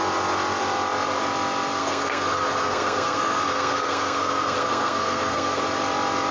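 Electric rolling-shutter motor running with a steady hum as it lowers the steel shutter, with one faint click about two seconds in.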